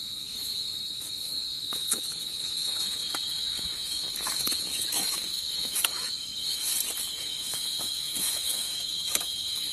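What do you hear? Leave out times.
Insects chirring in a steady, high-pitched drone.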